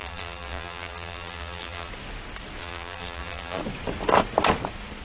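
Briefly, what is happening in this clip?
Small fishing boat drifting on a river: steady noise of water and light wind around the hull.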